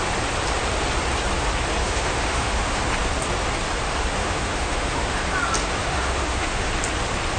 Jl. DR. Setiabudhi, Isola, Sukasari, Kota Bandung, Jawa Barat, Indonesia - Indonesian prayer ambience and rain
Recorded with Roland R09 just inside patio doors: afternoon prayer chants are heard after a rain shower, rain resumes, there is some thunder, the prayer chants resume in the rain, and some ambience of the city can be heard.